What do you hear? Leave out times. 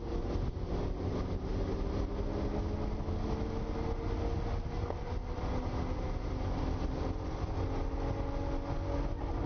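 1979 Porsche 930 Turbo's air-cooled, turbocharged 3.3-litre flat-six heard from inside the cabin at track speed.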